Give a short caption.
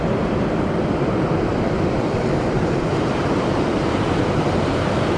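Surf washing up the beach at the waterline: a steady rush of breaking waves.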